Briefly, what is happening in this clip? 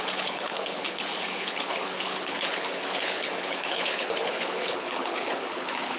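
N gauge model trains running on sectional track: a rapid, continuous patter of small wheels clicking over the rail joints, over the steady hum of the locomotives' small electric motors.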